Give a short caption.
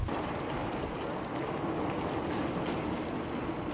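Riding noise from a loaded touring bicycle on a city street: a steady rush of tyre and wind noise.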